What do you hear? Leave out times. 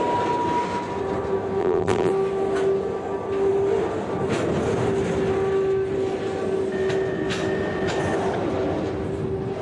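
Freight train's flatcars rolling past at close range: a steady rumble of steel wheels on rail, with clicks over rail joints and drawn-out metallic wheel squeals.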